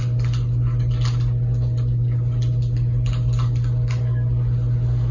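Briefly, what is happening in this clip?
A steady low hum runs under scattered light clicks and rustles, the sounds of small objects being handled close by.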